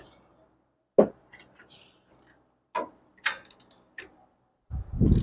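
Scattered metallic clicks and knocks of a socket and breaker bar on the upper ball joint nut as it is loosened and backed off, with a sharper knock about a second in and a low rubbing rumble near the end.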